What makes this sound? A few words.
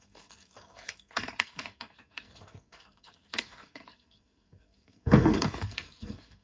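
handling noise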